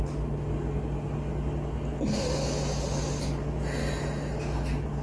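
A woman's forceful breaths during a stomach vacuum exercise: a sharp breath about two seconds in lasts about a second, and a weaker one comes a little later. A steady low hum runs underneath.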